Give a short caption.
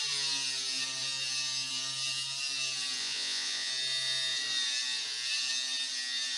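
Angle grinder with a thin cut-off disc cutting through a weld on a stainless steel plate: a steady motor whine under a high, gritty hiss of the disc on the metal.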